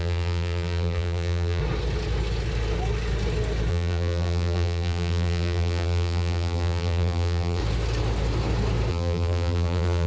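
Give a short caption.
Kubota Harvesking rice combine harvester running steadily as it cuts standing paddy. Its steady, even drone does not change.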